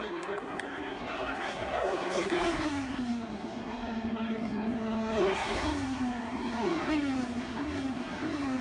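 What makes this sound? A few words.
race car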